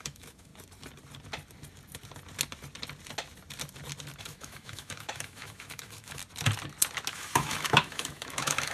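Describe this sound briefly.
Clear plastic packaging, a bag and a moulded blister tray, crinkling and clicking as it is handled and opened.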